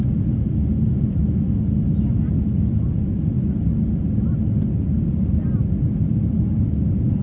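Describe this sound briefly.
Steady low rumble inside the cabin of a Boeing 747-8 on its descent, engine and airflow noise heard from a window seat beside the wing and its GEnx engine.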